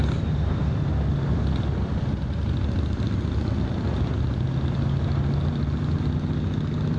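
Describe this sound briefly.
Honda Valkyrie F6C's flat-six engine running under way on the road, its pitch rising and falling gently with the throttle, among the engines of other motorcycles riding close by.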